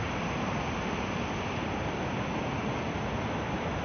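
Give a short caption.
Steady rushing of a river running over rocks, an even hiss with no breaks.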